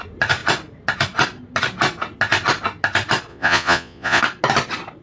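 Metal kitchen plate, an idli plate, rattled by hand in a steady rhythm of about two clattering bursts a second, a foley imitation of a car engine cranking over but failing to start.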